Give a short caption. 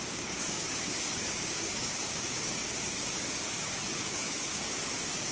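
Steady rush of a waterfall's cascades spilling over mossy rock steps, an even hiss of falling water with no change in level.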